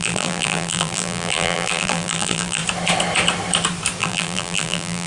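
Typing on a computer keyboard: a run of uneven key clicks, several a second, as a password is keyed in, with one sharper keystroke near the end. A steady low hum runs underneath.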